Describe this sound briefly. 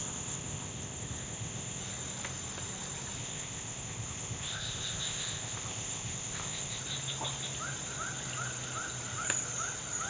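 Insects singing in a steady high buzz.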